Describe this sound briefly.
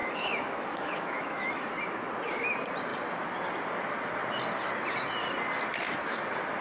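Birds chirping repeatedly over a steady outdoor noise.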